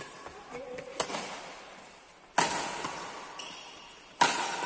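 Badminton rackets hitting the shuttlecock back and forth in a rally: sharp smacks about one and a half to two seconds apart, the last two loudest, each trailing off in the echo of a large hall.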